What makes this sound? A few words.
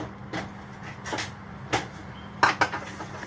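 whisk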